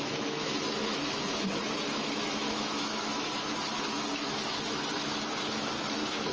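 Hand-held shower head running, water spraying steadily into a shower tray, turned on to test that the drain runs free.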